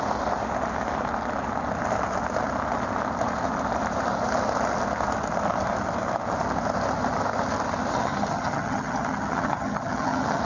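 Aston Martin sports cars' engines running at low speed as the cars roll past one after another, with a steady crunch of tyres on gravel.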